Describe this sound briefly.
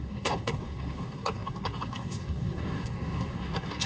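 Sharp clicks of pliers cutting and handling a wire at a ceiling fan's mounting. After an abrupt cut, scattered small clicks and taps of work on the fan follow over a low steady rumble.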